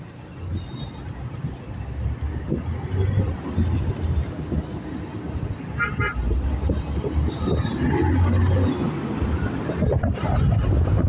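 Road traffic and engine rumble heard from a moving vehicle in city traffic, with a short vehicle horn toot about five and a half seconds in.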